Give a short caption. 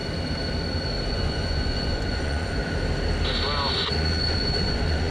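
Diesel locomotives running as they move past, a steady low engine drone heard through a car window.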